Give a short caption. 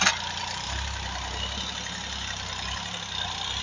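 Tractor's diesel engine running steadily as it drags a wooden leveling board over tilled soil, a continuous low drone.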